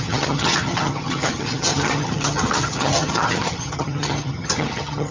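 Footsteps of people walking, irregular steps about two a second, over a steady low hum.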